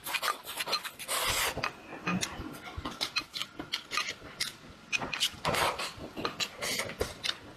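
Close-up eating sounds: wooden chopsticks clicking and scraping against a ceramic rice bowl as rice and egg are shovelled in, with chewing and mouth clicks. Many short sharp clicks come at an uneven pace.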